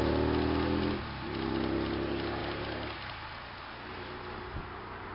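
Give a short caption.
A motor vehicle drives past close by on a wet road.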